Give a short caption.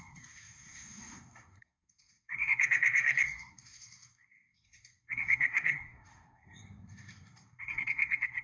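Caged yellow-vented bulbul (trucuk) singing.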